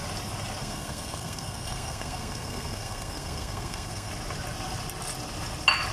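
Onion-tomato masala sizzling steadily in a frying pan while roasted brinjal pulp is scraped in with a silicone spatula, with a single sharp knock about five and a half seconds in.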